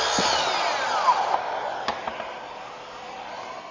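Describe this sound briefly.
Makita 9-1/4-inch 36V cordless circular saw riding a guide track, making a long bevel cut along a 2x6 board.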